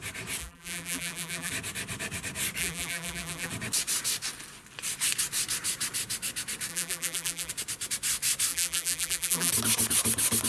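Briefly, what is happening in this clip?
Sandpaper rubbed rapidly back and forth by hand over a wooden knife handle, in quick even strokes.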